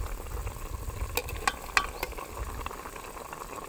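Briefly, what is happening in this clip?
A pot of pork and winter melon soup boiling, bubbling steadily.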